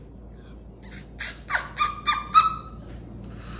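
Moluccan cockatoo giving a quick run of five or six short calls about a second in, some sliding down in pitch and some held briefly on one note, the last the loudest.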